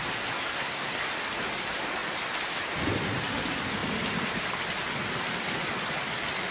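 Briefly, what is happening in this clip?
Heavy rain pouring steadily, with thunder rumbling low several times.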